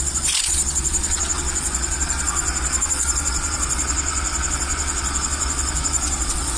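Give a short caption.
Crickets trilling steadily, a continuous high pulsing tone.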